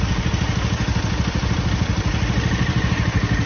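Motorcycle engine running steadily close by, a loud, low, rapidly pulsing exhaust note held at one speed with no revving.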